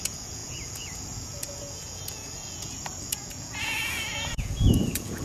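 Insects chirring steadily, with scattered chirps and a short denser burst of chirring about four seconds in. A few sharp clicks sound, and a loud low thump comes near the end.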